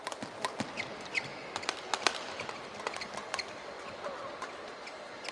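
Badminton rally: sharp racket strikes on the shuttlecock and short shoe squeaks on the court mat, over a steady arena background murmur.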